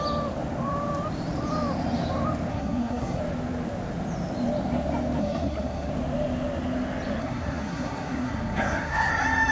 Houx, France - Chicken and rooster
Farm ambiance in the quiet village of Houx.